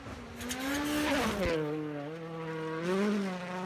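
Rally car passing at speed on a gravel road. Its engine note drops sharply as it goes by, with a loud burst of gravel and tyre noise. The engine then carries on at a lower pitch and revs briefly once more near the end.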